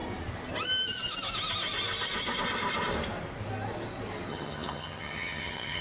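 A horse whinnying: one long quavering call starting about a second in and lasting about two seconds, then a fainter, shorter rising call near the end.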